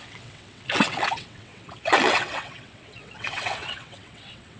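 Water splashing as someone wades knee-deep through a shallow muddy creek, paying out a fishing net: a few short splashes about a second apart.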